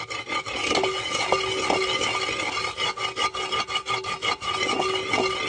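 Wooden pestle grinding roasted cumin seeds and black pepper against an unglazed clay bowl: a continuous gritty rubbing and scraping as the seeds are crushed to powder.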